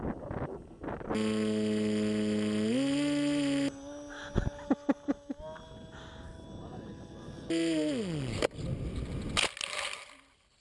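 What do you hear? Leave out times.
Electric motor of a radio-controlled model glider whining in flight.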